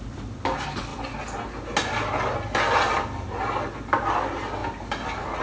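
Kitchen containers and utensils being handled on a countertop: a handful of separate knocks and clatters, roughly a second apart.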